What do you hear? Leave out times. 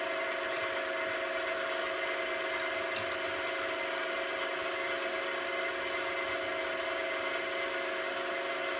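Clicks and knocks of a tapping drill being fitted in a mill-drill's chuck.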